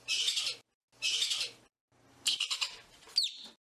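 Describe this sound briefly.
Arctic ground squirrel calling.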